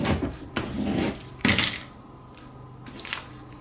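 Plastic squeegee rubbed hard over transfer tape on a vinyl decal sheet, several scraping strokes in the first two seconds, the last one the loudest. Then it goes much quieter, with a few light taps.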